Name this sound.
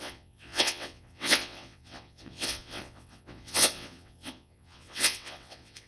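crinkling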